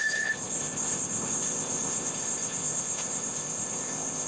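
A cricket trilling steadily in a high, pulsing tone. The last ring of a bell-like chime dies away in the first half second.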